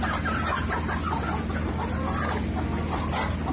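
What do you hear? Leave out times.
Dekalb Brown laying hens crowded in a wire crate.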